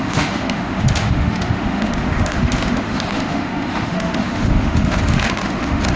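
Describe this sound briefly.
Irregular crackling and rustling of clear plastic packaging being handled close to the microphone, over a low steady rumble.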